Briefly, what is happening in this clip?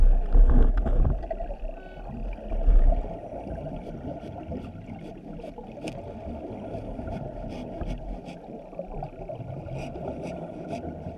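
Muffled underwater noise heard through a waterproof camera housing, with the gurgling rush of a surface-supplied diver's exhaust bubbles.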